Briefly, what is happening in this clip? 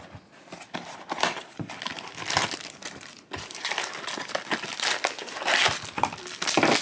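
A small cardboard blind box handled and opened, with scattered taps and rustles of card and a plastic sleeve.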